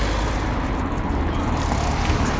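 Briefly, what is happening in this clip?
Steady street traffic noise from a car driving by, with a low rumble of wind on the microphone of the moving rider.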